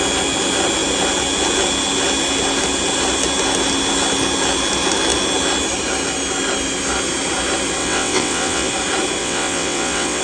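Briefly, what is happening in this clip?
Electric mixer whisking eggs with its twin beaters, a steady motor whir.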